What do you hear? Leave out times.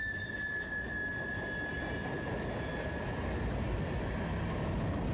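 Freight train cars rolling past close by: a loud, steady rumble of steel wheels on the rails.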